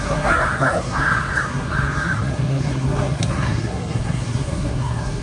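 A crow cawing three times in quick succession, harsh calls of about half a second each. A steady low hum runs underneath.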